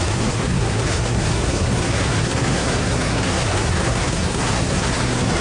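Harsh noise wall: a loud, unchanging wall of distorted static, with a heavy low rumble under hiss that reaches the top of the range.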